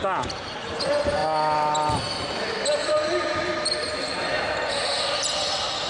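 Echoing basketball-court sound in a large inflatable dome hall: players' voices with a held call about a second in, and a few short knocks a little later.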